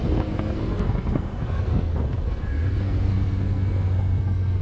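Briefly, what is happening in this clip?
1999 Yamaha FZS600 Fazer's inline-four engine running under way, its pitch rising and falling several times with throttle and gear changes.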